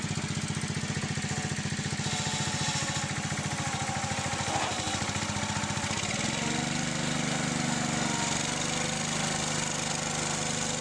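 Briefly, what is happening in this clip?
Small engine of a ride-on backyard-scale diesel-outline locomotive running steadily under load as it pushes through snow.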